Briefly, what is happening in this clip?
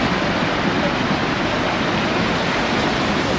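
City street ambience: a steady, even rush of noise with no distinct events.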